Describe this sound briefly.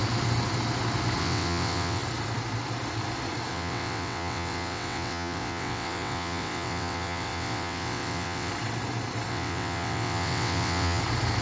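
Small turbine helicopter running on the ground before lift-off.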